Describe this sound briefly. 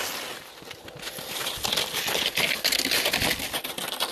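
Crunching and scraping in snow.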